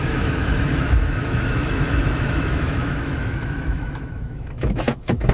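Steady road and engine noise inside a car's cabin as it drives slowly. In the last second, a quick run of clicks and knocks as the passenger door is opened from outside.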